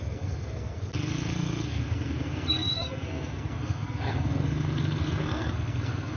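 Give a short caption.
Street traffic noise: a steady low rumble of vehicle engines.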